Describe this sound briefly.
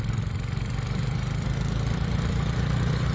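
Gasoline snowblower engine running steadily under load while its auger and chute throw snow.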